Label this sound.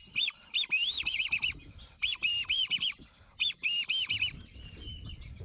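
whistling duck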